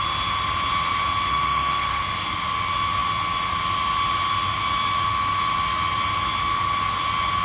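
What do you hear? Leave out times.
B-52 bomber's eight TF33 turbofan jet engines running with a steady high whine over a rushing roar.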